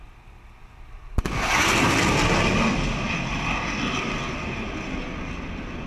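Sonic boom from an F/A-18 flying past faster than sound: one sharp crack about a second in, followed at once by the loud roar of the jet, slowly fading.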